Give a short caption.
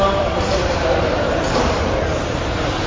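Race announcer's amplified voice in short phrases, echoing in a gymnasium, over the steady noise of electric RC touring cars running on the track.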